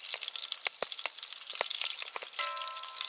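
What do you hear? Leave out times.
Butter frying in a hot pan over a wood fire: a steady crackling sizzle that rises and falls in loudness.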